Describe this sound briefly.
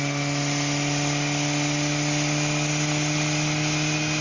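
An Audi A4 sedan's engine runs steadily under load on a chassis dynamometer, its pitch rising slowly and evenly.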